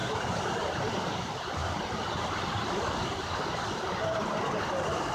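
Mountain stream rushing over rocks and small cascades, a steady noise.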